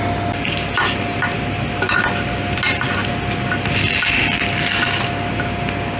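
Plastic slotted spatula clicking against a glass baking dish several times, then a short squelchy scrape as a cheese-topped baked chicken breast is worked loose and lifted out of its juices.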